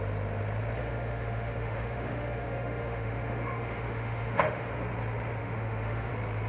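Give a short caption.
Caterpillar 312B excavator's diesel engine running steadily under working load, its pitch shifting now and then as the boom and bucket are worked.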